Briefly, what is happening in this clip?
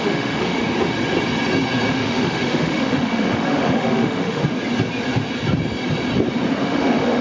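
Passenger coaches of a long Trenitalia express train rolling past on the rails: a steady rumble of wheels on track with a thin, steady high-pitched squeal over it.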